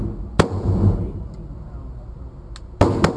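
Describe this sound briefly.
Rifle shots echoing in an indoor range.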